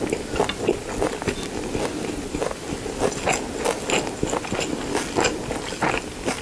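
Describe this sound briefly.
Close-miked chewing of a mouthful of pork-belly gimbap (rice and seaweed roll with lettuce and pickled radish): wet mouth sounds with many irregular small crunches.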